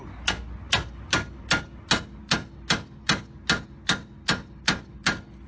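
A hammer striking the steel steering parts of a van's front suspension: about thirteen sharp, evenly paced metallic knocks, roughly two and a half a second, each with a short ring. This is an attempt to work the new track rod end into place, and it is not seating.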